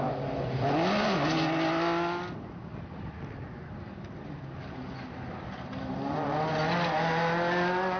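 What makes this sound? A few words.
car engine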